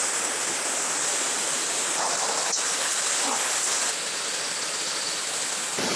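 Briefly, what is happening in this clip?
Steady rush of a rocky stream running, its tone changing abruptly several times.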